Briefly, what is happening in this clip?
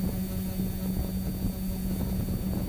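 A carbon-fibre quadcopter's electric motors and carbon-fibre propellers droning steadily in flight, heard close up from the GoPro on board, with wind from the props.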